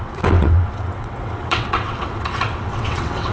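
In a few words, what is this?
spoon and pot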